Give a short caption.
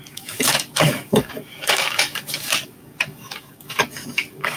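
One-handed quick-release bar clamp being tightened.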